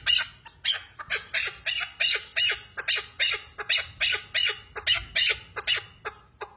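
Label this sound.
chukar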